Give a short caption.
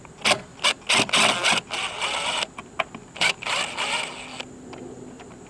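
A DeWalt cordless impact driver backing out the battery-pack screws on a self-balancing scooter.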